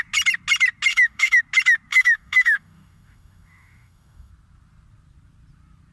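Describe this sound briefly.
Grey francolin calling.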